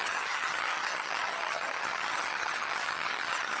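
Audience applauding steadily in a large hall, stopping abruptly at the very end.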